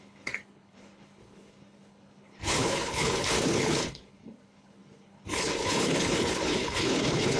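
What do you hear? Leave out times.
Sewing machine stitching a border onto a neckline in three runs, stopping and starting.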